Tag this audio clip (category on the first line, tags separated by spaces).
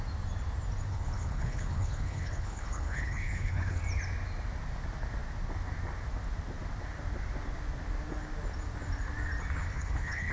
Soundscapes > Nature
alice-holt-forest phenological-recording nature raspberry-pi natural-soundscape soundscape meadow field-recording